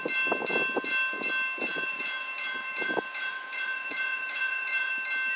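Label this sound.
crossing bell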